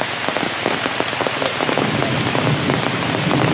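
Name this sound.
rain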